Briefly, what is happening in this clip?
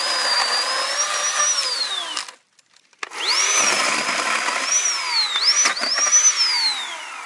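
PowerNow 40-volt lithium-ion cordless electric chainsaw cutting branches over and over: a high motor whine that sags in pitch as the chain bites into the wood and glides down each time the trigger is let go.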